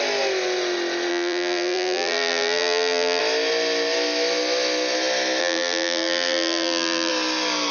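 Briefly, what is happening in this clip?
V8 hot rod pulling tractor's engine running at high revs under load as it drags the sled, the pitch wavering as it goes.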